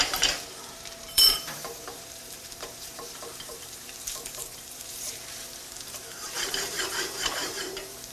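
A utensil stirring and scraping a ramen-noodle-and-egg mixture in a frying pan over a gas flame, with faint sizzling. A single sharp clack about a second in is the loudest sound, and the stirring picks up again near the end.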